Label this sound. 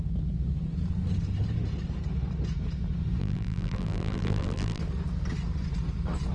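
vehicle engine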